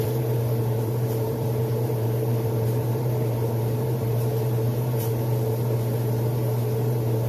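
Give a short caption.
Steady electrical hum of a running kitchen appliance, unchanging throughout.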